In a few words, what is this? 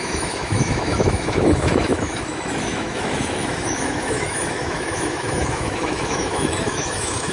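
truck engine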